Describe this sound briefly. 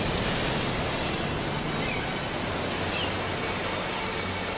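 Steady rushing noise of ocean surf washing onto a beach.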